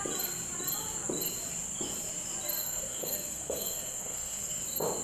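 Marker pen writing on a whiteboard: a few faint short strokes, the strongest about five seconds in. Under them is a steady high chirping about twice a second.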